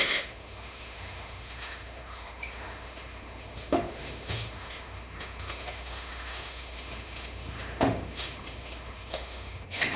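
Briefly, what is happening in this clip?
A steel slotted ladle scraping and clinking against the inside of an aluminium pressure cooker while rice is stirred into chicken gravy, with scattered short clinks.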